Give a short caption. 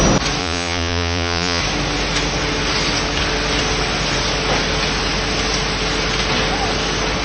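Glass bottle factory noise.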